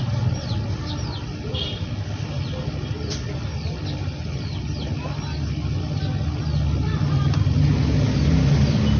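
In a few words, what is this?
vehicle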